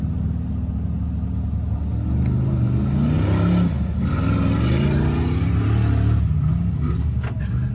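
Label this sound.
engine, griddle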